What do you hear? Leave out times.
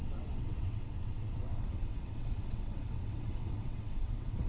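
A moving car's engine and tyre road noise heard from inside the cabin: a steady low rumble that holds an even level throughout.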